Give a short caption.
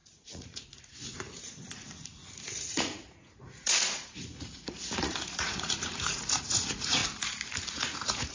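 Plastic packing tape being cut with a knife and peeled off a cardboard box: irregular crackling and ripping with sharp snaps now and then, and cardboard flaps rubbing as they are pulled open.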